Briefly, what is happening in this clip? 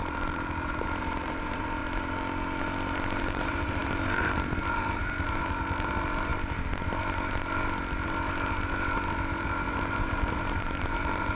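Dual-sport motorcycle engine running at a steady cruise on a rough dirt track, with wind rumble on the camera microphone.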